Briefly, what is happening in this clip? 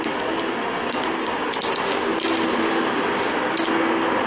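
Small plastic clicks of a Panasonic GH5's rear control dial and buttons being turned and pressed.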